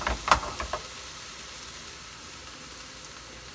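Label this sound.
frying pan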